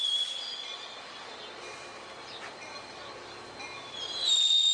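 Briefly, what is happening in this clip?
Coaster Bombardier BiLevel commuter coaches rolling past, wheels squealing with a steady high-pitched whine.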